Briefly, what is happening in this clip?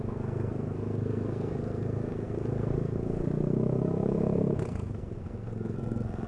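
Suzuki V-Strom's V-twin engine running under way, heard from the rider's position with road and wind noise. The engine note shifts up and down several times.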